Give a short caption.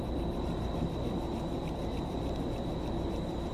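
Crickets trilling in one steady high unbroken tone, over a steady low background rumble.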